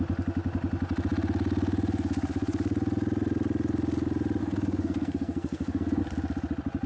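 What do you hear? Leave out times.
Dirt bike engine running at low revs, a steady pulsing beat that rises and eases off a little a couple of times.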